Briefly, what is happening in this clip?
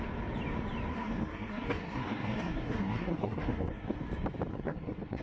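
Passenger train coach running over jointed track, heard from on board.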